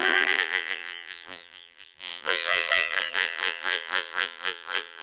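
Someone laughing in a run of quick 'ha' bursts, about five a second. It grows louder about two and a half seconds in and trails off near the end.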